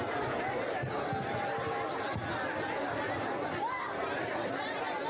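Crowd chatter: many voices talking over one another at a steady level, with no single speaker standing out.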